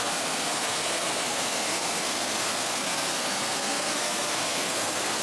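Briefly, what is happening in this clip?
Mountain stream cascading in white water over rocks and small falls, a steady unbroken rush of water.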